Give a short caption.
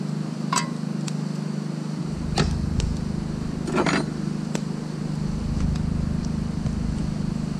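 Portable generator running with a steady low hum.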